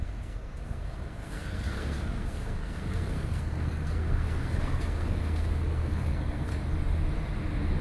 Yongguang Rd., Su'ao Township - In the small park
In the small park, Traffic Sound, Hot weather